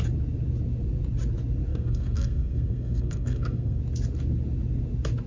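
Irregular small plastic clicks and scratches as gloved hands fit a replacement battery and its cable into an opened Dell Inspiron 15 7000 laptop, with a sharper click about five seconds in. A steady low hum runs underneath.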